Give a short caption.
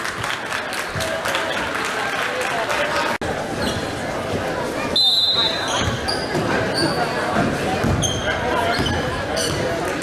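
Basketball game in a gym: a ball bouncing on the hardwood court amid constant crowd voices.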